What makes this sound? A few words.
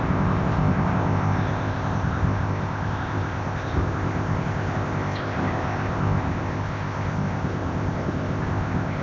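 road traffic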